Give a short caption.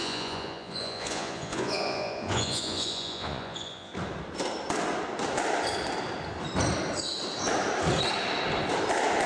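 Squash rally: the ball struck by rackets and smacking off the walls at an irregular pace, with shoes squeaking on the wooden court floor and echoing in the hall.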